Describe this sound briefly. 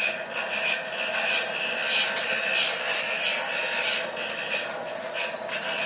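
Small DC blower fan under a wood pellet burner whirring steadily, running slowly on a reduced 6-volt supply.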